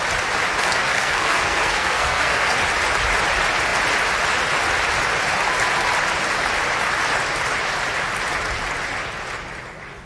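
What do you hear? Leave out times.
Theatre audience applauding the conductor's entrance into the orchestra pit.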